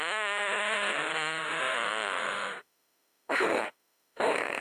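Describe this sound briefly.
Fart sounds.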